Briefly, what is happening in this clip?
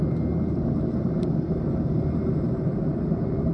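Muffled, steady low rumble of a boat's engine and propeller heard underwater while the boat pulls on a set anchor under rising thrust.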